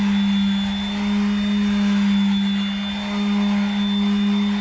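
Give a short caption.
Electric quarter-sheet palm sander running steadily as it sands the finish off a wooden cabinet top, a loud even hum with a hiss.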